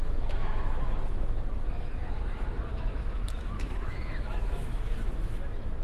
Düsseldorf, Bberkassel, under rhine bridge - düsseldorf, oberkassel, under rhine bridge
A group of young people under the bridge, steps and kicking sounds some bottles
soundmap nrw: social ambiences/ listen to the people in & outdoor topographic field recordings